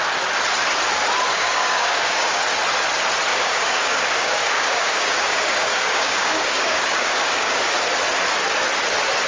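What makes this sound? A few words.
audience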